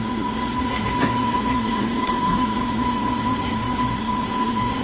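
A faint, steady 1 kHz sine test tone with a weaker overtone an octave up, over a low hum, from a power amplifier being driven hard on a test bench. A few light clicks come about a second in and again about two seconds in.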